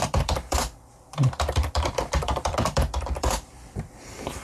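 Typing on a computer keyboard: quick runs of keystrokes with short pauses, thinning out to a few scattered taps after about three and a half seconds.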